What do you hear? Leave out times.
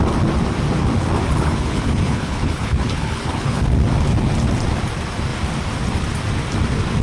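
Two long rumbles of thunder.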